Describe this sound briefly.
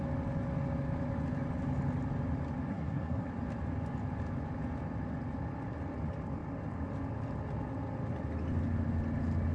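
Caterpillar C13 ACERT diesel engine of a 2006 MCI D4500CL coach running steadily.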